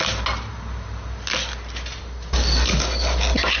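Chef's knife slicing scallion whites on a plastic cutting mat: a few separate knife strikes in the first two seconds. After that comes rustling handling noise with small clicks as the slices are gathered up by hand.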